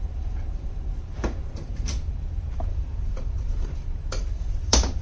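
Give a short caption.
Scattered sharp clicks and taps of a screwdriver and the metal panel frame as the rusted frame screws are worked loose, with a couple of faint squeaks, over a steady low hum.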